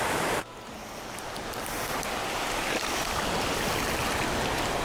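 Surf washing up and breaking on the beach, a steady rush that drops away suddenly about half a second in, then builds again.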